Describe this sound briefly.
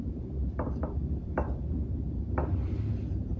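Light clicks and taps as blackberries are picked out of a plastic berry basket and set down on a ceramic plate of waffles.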